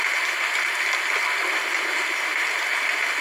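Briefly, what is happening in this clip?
Steady rain, an even hiss flecked with small drop ticks.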